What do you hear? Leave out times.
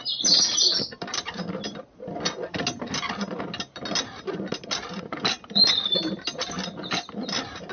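Miniature hand pump being worked, giving a fast, irregular mechanical clicking and rattling throughout, with short high chirps now and then.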